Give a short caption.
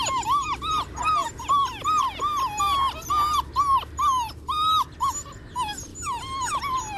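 Seven-week-old German Shorthaired Pointer puppies whining and whimpering.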